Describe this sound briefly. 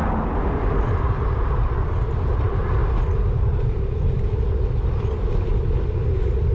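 Wind buffeting a bicycle-mounted camera's microphone while riding, with steady tyre and road noise.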